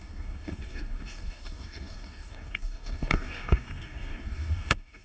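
Wind rumbling on a GoPro microphone over water sloshing against a small boat's hull. A few sharp knocks come a little past three seconds and again near five seconds, and the sound drops off abruptly just after.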